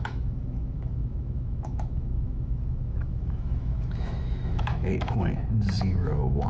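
Computer keyboard typing as numbers are entered into a spreadsheet. There is a quick run of keystrokes at the start, two more about one and a half seconds in, and further keystrokes in the second half.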